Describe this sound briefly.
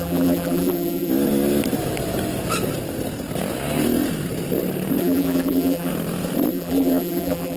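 KTM dual-sport motorcycle engine heard close up, revving up and down over and over as the throttle is worked on and off, with a few sharp clicks.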